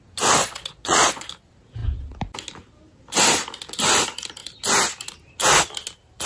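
Hand trigger spray bottle squirting soapy water onto plant leaves: about eight short hissing sprays, roughly one a second, with a pause about one and a half seconds in.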